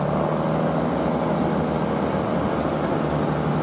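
Queensland Rail 2000 class rail motor running along the line, heard from on board: a steady engine hum over an even running noise.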